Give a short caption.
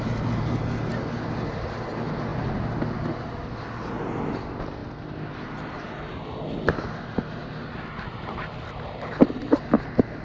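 Steady mechanical hum of rooftop air-conditioning equipment running.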